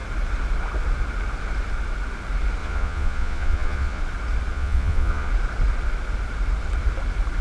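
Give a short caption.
Rushing river water of a rapid around a fishing kayak's hull, a steady noise with a low rumble underneath.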